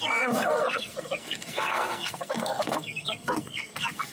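A flock of backyard chickens clucking, with many short calls that rise and fall, as they chase and peck up live crickets tipped out for them.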